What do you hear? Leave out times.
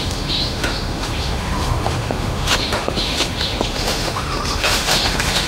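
Footsteps in sandals crunching over dry straw and leaves, as a run of irregular light clicks. Short high bird chirps come in the background several times.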